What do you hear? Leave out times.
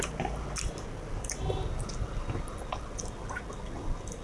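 Close-up eating sounds of a person eating rice by hand: chewing and wet mouth smacks.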